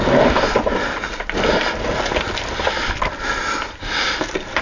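A person scrambling over loose rock: irregular scuffs, crunches and small knocks of boots on rubble, with a couple of sharper knocks near the end.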